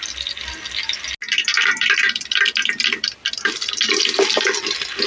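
Heating cooking oil spitting and crackling in a large aluminium pot, a quiet rapid patter of small pops that starts about a second in.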